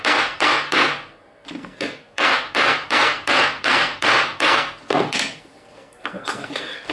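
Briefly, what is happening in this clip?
Small hammer tapping a fixing pin back into its hole in the hardwood block of an automaton's mechanism.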